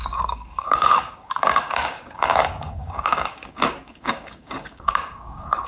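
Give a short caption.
Close-miked biting and chewing of dry, crisp white clay.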